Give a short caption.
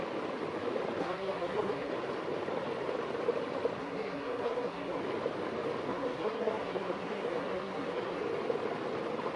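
Small waterfall on a rocky forest stream, water pouring over rocks into a shallow pool: a steady rush with occasional small splashes.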